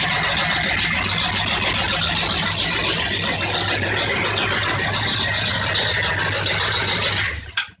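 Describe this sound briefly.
Freshly built carbureted V8 in a '55 Chevy truck on its first run, running loud and steady with an even low rumble and no muffling.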